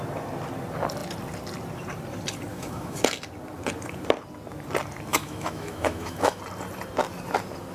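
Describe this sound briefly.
Airplane passing overhead.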